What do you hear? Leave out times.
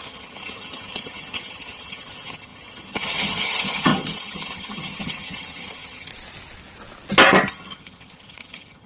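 Thick bone-in steak sizzling on a hot grill grate over charcoal, the final high-heat sear of a reverse sear.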